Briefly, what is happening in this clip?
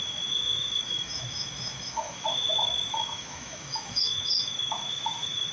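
Background insects chirping.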